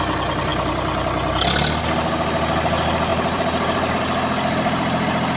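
Swaraj 855 FE tractor's three-cylinder diesel engine running steadily while hauling a sand-loaded trolley. About one and a half seconds in there is a short hiss, and the engine note steps up slightly, then holds.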